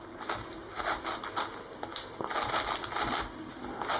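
YongJun MGC magnetic 7x7 speed cube being turned by hand: a run of faint, quick, irregular plastic clicks and clacks as its layers turn.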